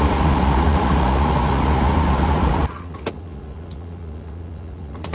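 Cabin noise of a Rimac Nevera, a four-motor electric hypercar, running at high speed: loud wind and tyre rush with a steady electric motor whine. About two and a half seconds in it cuts off suddenly to a low, steady hum with a couple of clicks as the car sits stationary.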